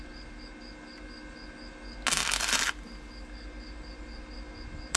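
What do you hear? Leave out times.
Flux-core wire-feed welder laying short tack welds on steel angle brackets.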